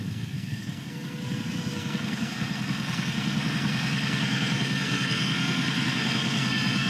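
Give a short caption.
T-bucket hot rod's V8 engine running through open chrome headers, idling steadily with a few short throttle blips that raise and drop its pitch.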